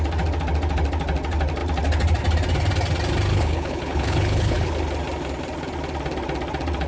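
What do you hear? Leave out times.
Gardner diesel engine running steadily at idle with its rocker cover off, the exposed valve gear ticking in a rapid, even clatter. It is a test run after clearing a blocked oil hole in the number one exhaust rocker, to see whether the rockers now oil.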